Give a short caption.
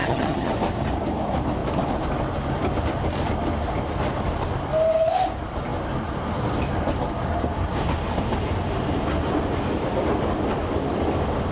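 Narrow-gauge steam locomotive working a train.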